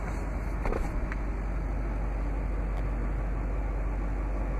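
Steady low running noise of a 2009 Chevrolet Silverado 2500 HD, heard inside its cab, with a sharp click a little under a second in.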